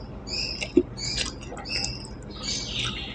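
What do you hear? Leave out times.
Close-miked wet mouth sounds of eating fish curry and rice by hand: rapid, irregular smacking, sucking and squishy chewing clicks.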